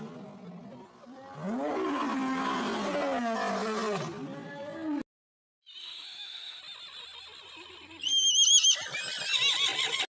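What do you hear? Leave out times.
A run of separate animal calls cut one after another with brief silences between them.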